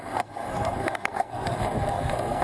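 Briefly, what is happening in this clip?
Steady rolling and rushing noise of a mountain bike ridden on asphalt, picked up by a camera riding along on the bike or rider, with a few short dips in level.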